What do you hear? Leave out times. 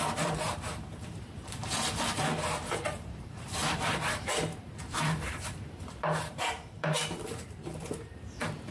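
A large kitchen knife saws back and forth through raw pig lung on a wooden cutting board, in runs of strokes with short pauses. Now and then there is a sharp knock as the blade hits the board.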